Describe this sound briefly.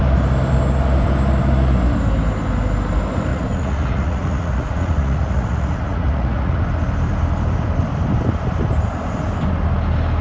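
Lull 944E-42 telehandler's diesel engine running steadily as the machine drives and turns on gravel.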